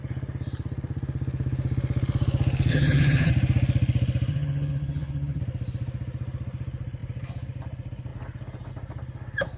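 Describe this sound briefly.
Motorcycle engine passing by.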